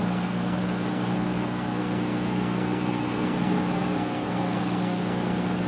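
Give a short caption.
Small boat motor running steadily at low speed, a constant hum with several steady tones.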